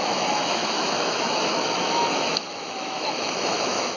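Mountain stream rushing in rapids over boulders, a steady full rush of water. It becomes a little softer about two and a half seconds in and cuts off just before the end.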